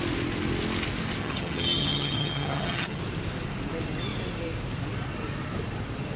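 Outdoor ambience: a low steady hum under a hiss that changes abruptly about two and a half seconds in, with a brief high chirp about one and a half seconds in and a rapid trill of high chirps about three and a half seconds in.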